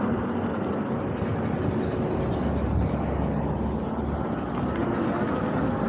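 Electric mountain bike with a 52 V 3000 W conversion kit riding on pavement: steady tyre and wind noise, with a faint motor whine that rises in pitch over the last couple of seconds as the bike picks up speed.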